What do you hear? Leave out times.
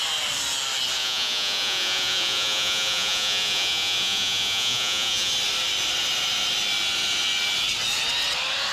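Electric angle grinder cutting into a scrap transformer's steel, running steadily under load with its motor pitch sagging as it bites.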